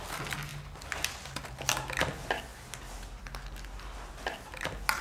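A table knife clicking, tapping and scraping against a foil tray and plate: a scatter of short, sharp kitchen clatter.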